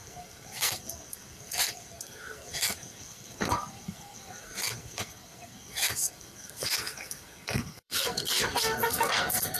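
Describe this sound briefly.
Brinjal being cut into pieces on a boti, a curved floor-mounted blade.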